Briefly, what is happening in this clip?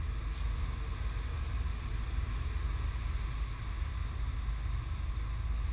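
Steady low rumble of running machinery and engines, with a faint steady hum higher up and wind noise on the microphone.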